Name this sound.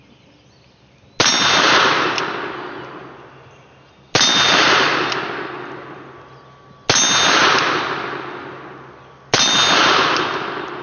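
revolver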